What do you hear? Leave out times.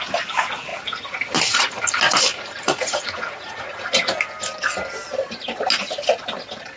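Spoons, metal trays and plates clinking and clattering in irregular sharp knocks as food is dished up and dishes are set down on a floor cloth.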